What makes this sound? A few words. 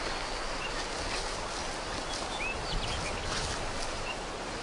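ambience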